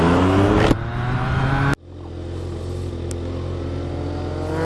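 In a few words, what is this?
motorcycle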